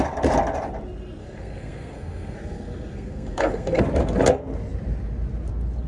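Metal clatter of a truck trailer's side-board latch handles being worked by hand: a few quick clanks at the start and another cluster about three and a half seconds in, over a steady low rumble.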